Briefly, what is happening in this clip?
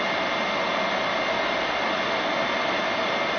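Hot air welding machine's blower running steadily, a constant rush of air with a thin high whine, as its heater warms up to the 400 °C set temperature.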